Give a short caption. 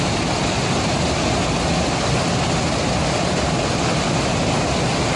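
Steady rush of falling water from a waterfall.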